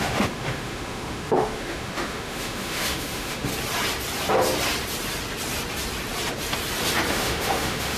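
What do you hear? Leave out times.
A brush being worked along rough pallet-wood boards to lay on a clear coat: soft, repeated rubbing strokes, with a few sharper knocks now and then.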